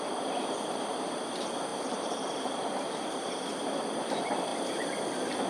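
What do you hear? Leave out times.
Steady chorus of insects, crickets or similar, holding several continuous high-pitched tones over a steady background of environmental noise.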